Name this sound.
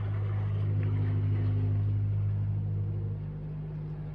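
engine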